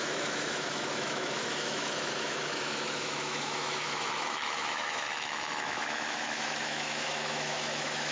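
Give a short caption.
Airbus H145 (EC145) twin-engine helicopter climbing away overhead.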